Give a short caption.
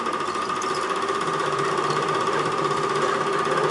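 Cabin 8mm sound projector running, its motor and film mechanism giving a steady, even mechanical hum with a couple of held tones.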